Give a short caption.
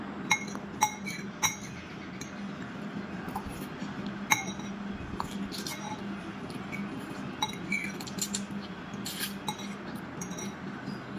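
Metal fork clinking against a ceramic plate in a string of sharp, irregular clinks.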